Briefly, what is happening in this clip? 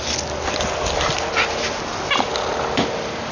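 Newfoundland puppy mouthing and handling its squeaky hippo toy between squeaks: scattered soft clicks and rustles.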